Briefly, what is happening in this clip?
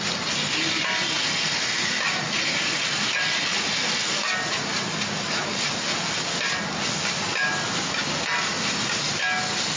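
Fried rice with bean sprouts sizzling on a hot flat griddle while two metal scrapers chop, scrape and toss it. The blades strike and scrape the plate over and over in quick, uneven clacks, some with a short metallic ring.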